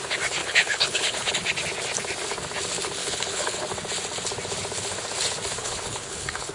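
Light rustling and scratchy clicks of a seven-week-old pit bull puppy moving through grass close to the microphone, busiest in the first couple of seconds, over a faint steady drone.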